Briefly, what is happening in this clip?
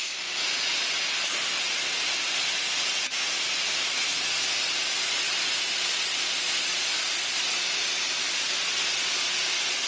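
SNX nVision contour edgebander running while a locker door panel is fed along its edge: a steady hiss over a low hum, with a few light clicks.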